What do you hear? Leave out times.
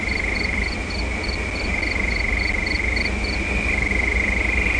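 A night chorus of frogs and insects.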